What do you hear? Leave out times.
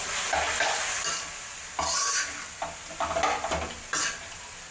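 Chicken and onions sizzling in a hot metal kadai right after a little water is poured in.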